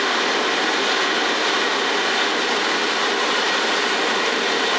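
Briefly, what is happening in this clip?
Steady, loud machinery noise at a truck dump as wood chips slide and pour out of a tipped chip trailer.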